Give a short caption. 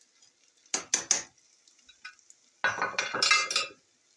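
Köfte sizzling in shallow oil in a frying pan, with repeated clinks and knocks of a utensil against the pan as the cooked meatballs are lifted out.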